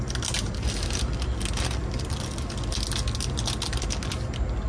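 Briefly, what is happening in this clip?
Small handling noises, scattered light clicks and rustles in clusters, as the cracked rubber tire on a Pioneer T-1000 cassette deck's idler is swapped for a new one by hand, over a steady low hum.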